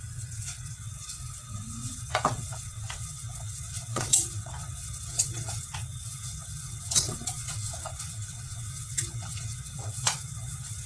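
Water boiling steadily in a stainless-steel stockpot with meat blanching in it, with a few sharp knocks of long wooden chopsticks against the pot and the meat as it is stirred.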